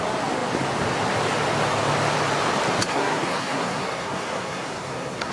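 Steady rushing noise of sea water and wind, with a faint low hum between about a half and two and a half seconds in and two sharp clicks.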